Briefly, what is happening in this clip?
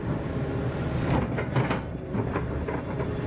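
A Kato hydraulic crawler excavator's diesel engine runs steadily under working load, heard from inside the cab. Short knocks and scrapes come from the bucket pressing and smoothing the wet mud of the dike slope.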